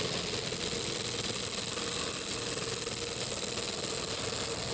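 Miniature vertical Stirling engine running fast and steadily on the heat of its alcohol burner, an even, continuous mechanical running sound with no change in speed.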